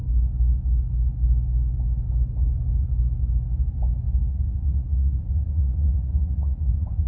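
Steady low rumble with a few faint short chirps about halfway through and near the end.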